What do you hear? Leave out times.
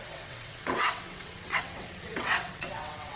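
Chopped garlic, chilies and scallions sizzling in hot oil in a nonstick frying pan while a spatula stirs them, scraping and tapping against the pan again and again. This is the sautéing of the aromatics for the seasoning.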